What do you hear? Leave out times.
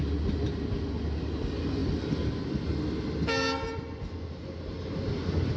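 Indian Railways passenger coaches rolling past at close range: a steady rumble with the wheels clacking rhythmically over the rail joints.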